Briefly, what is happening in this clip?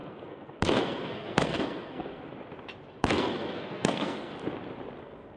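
A consumer firework battery of 40–50 mm shells (Magnum Pyro Collection) firing its shells one after another.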